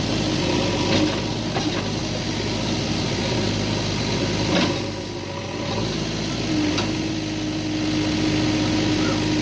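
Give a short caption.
JCB 3DX backhoe loader's diesel engine running steadily as the backhoe arm works.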